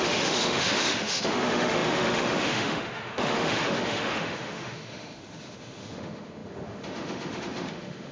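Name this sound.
machine gun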